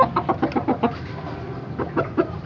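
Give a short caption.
Chickens clucking in quick runs of short clucks.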